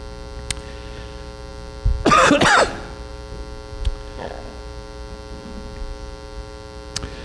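A man coughs into a microphone about two seconds in, a short cough in two quick bursts. Underneath runs a steady, faint electrical mains hum.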